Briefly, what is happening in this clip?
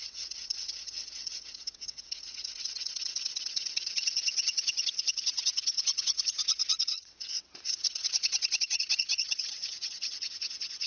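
Friction-fire hand drill: a thin mullein spindle twisting in a Swiss pine fireboard, its tip rubbing with a fast, steady, squeaky chatter.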